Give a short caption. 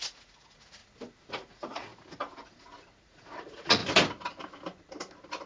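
Scattered light knocks, clicks and scrapes of a gutted steel car door, a 1964 Triumph TR4's, being held up and shifted against the body to line it up with its hinges.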